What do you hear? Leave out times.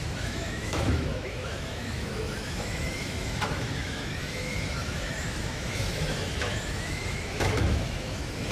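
Several 1/12-scale GT12 electric RC race cars lapping a carpet track, their electric motors whining up and down over and over as they accelerate and brake.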